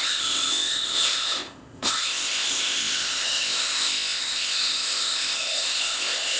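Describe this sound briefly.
Handheld electric circular saw cutting a wooden board.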